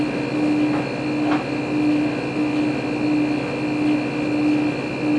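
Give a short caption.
Small hermetic compressor running steadily, pumping air into a sealed 2-liter plastic pop bottle as the pressure builds.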